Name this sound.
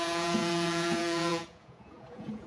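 vehicle horn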